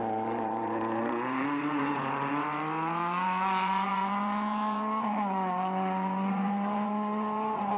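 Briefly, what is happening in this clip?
Peugeot 205 MI16's four-cylinder engine on a track lap.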